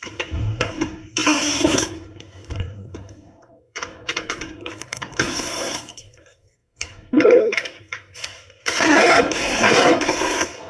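Corded electric screwdriver whirring in several short runs as it backs out the screws holding the motor to a kitchen chimney's blower housing. The longest and loudest run comes about eight and a half seconds in.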